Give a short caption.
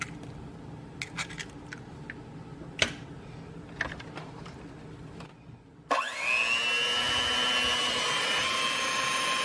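A few sharp taps and knocks as the last egg is cracked against the bowl.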